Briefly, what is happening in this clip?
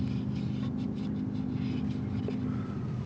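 Microfibre towel with metal polish being rubbed by hand into the corners of a chrome wheel centre cap around the lug nuts, worked in with a flathead screwdriver.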